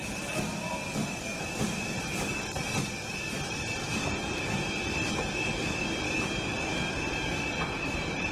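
Railway passenger coaches rolling slowly past close by, their wheels rumbling on the rails with a few knocks over the rail joints and a steady high-pitched wheel squeal.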